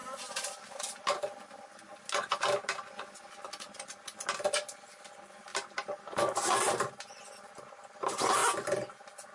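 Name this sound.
cordless drill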